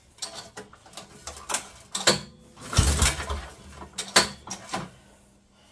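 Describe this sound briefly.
Handling noises as a hand works the snowmobile's fuel line and rubber primer bulb on the gas tank: a run of scrapes, rustles and knocks.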